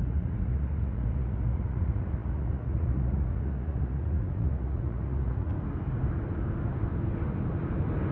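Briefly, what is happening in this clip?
Jet airliner's engines, a continuous heavy rumble.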